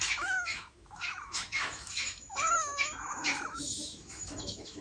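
A cat meowing in several short calls, about four, with soft clicks in between.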